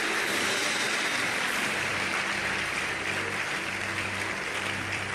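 A congregation applauding steadily, easing slightly toward the end, with a faint low hum underneath.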